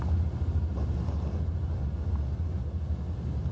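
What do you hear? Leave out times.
Steady low rumble on the open deck of a car ferry, its engines droning with wind noise over the microphone.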